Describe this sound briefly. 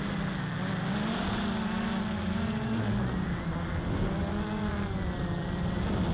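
Walkera QR X350 quadcopter's brushless motors and propellers buzzing loudly, close to the onboard camera, the pitch rising and falling repeatedly as the throttle changes. A thin steady high whine sits above it.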